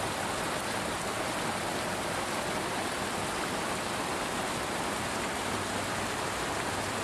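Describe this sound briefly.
Rain pouring steadily onto wet grass, soil and broad plant leaves: an even, unbroken hiss with no letup.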